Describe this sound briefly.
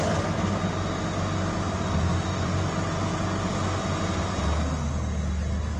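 Rice combine harvester and its roll baler running in the field: a steady engine drone under machinery noise.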